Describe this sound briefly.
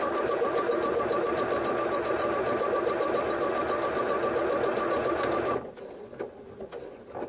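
Bernette B38 computerized sewing machine running steadily as it stitches out programmed lettering from its memory, with a steady motor whine under the needle's rapid rhythm.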